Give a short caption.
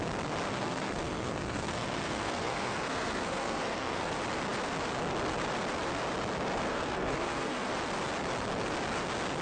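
Steady rushing noise on a model plane's onboard FPV audio as it glides with its electric motor off, so no motor tone is heard.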